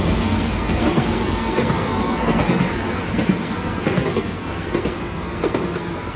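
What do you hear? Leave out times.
Green Mover Max low-floor tram running past, wheels clicking on the track.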